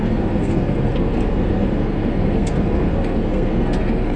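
Steady low rumble of a car in motion, with a few faint ticks.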